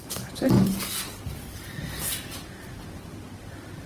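A few light clicks and one sharp knock about a second in, as a ruler is moved and set down on card on a table, then a brief pencil scrape along the ruler.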